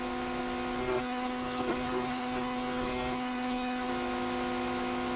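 Steady electrical hum and hiss from a PA sound system: several held, unchanging tones over a constant background hiss.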